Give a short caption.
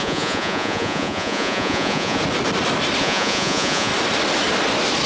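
Double-stack intermodal freight train passing, with the steady noise of its container well cars' wheels rolling on the rails the whole time.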